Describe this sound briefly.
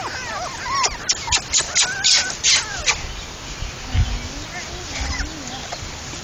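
English Pointer puppies, four weeks old, whimpering with short high squeaks.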